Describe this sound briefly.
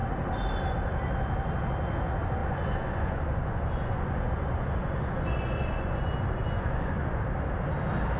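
Steady traffic noise in a stopped jam: motorcycle and car engines idling close by, with a few short, faint high tones now and then.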